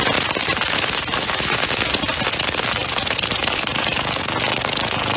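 Liquid fizzing in a plastic cup, a fast crackle of tiny pops that thins out and gets quieter over a few seconds.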